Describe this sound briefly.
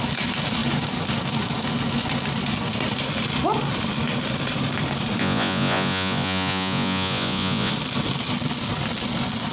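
Thick rump steak frying in hot oil in a cast-iron pan: a steady sizzling hiss with scattered pops and crackles.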